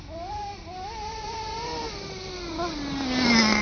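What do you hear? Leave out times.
Radio-controlled car running, its motor whine rising and falling in pitch with the throttle.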